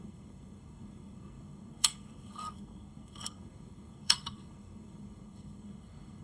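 A spoon clinking against the metal baking pan and bowl while glaze is spread over a cake: two sharp clinks about two seconds apart, with a few fainter taps. A low steady hum runs underneath.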